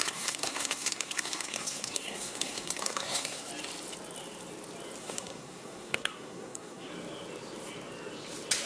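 Water splashing and dripping in a plastic tub as a coral frag on its plug is set into it, with a busy patter of small splashes and clicks for about four seconds. It then settles, with a couple of light clicks in the middle and a sharp click near the end.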